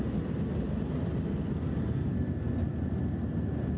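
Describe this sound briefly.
Helicopter in flight heard from inside the cabin: a loud, steady drone of engine and rotor with a thin, steady high whine over it.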